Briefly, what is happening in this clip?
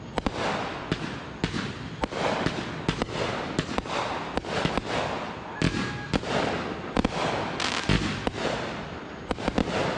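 Consumer aerial fireworks firing in quick succession: a dense run of sharp launch thumps and bursting bangs, with a few brief whistling tones among them.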